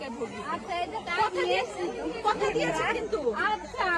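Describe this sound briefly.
Several people talking at once: overlapping chatter of a small group of voices.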